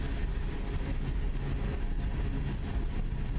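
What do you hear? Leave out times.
Coal train of aluminium coal cars rolling past close by: a steady heavy rumble of steel wheels on the rails.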